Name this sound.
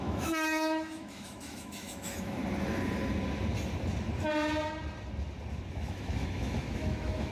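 train horn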